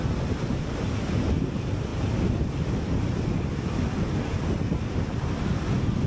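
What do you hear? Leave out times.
Steady road and wind noise of a car driving at expressway speed: a constant low rumble of tyres and rushing air.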